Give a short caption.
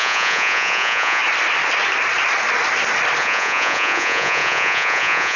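Audience applauding: a few scattered first claps.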